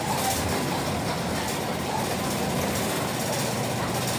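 Steady engine drone and road rumble heard from inside a moving city bus.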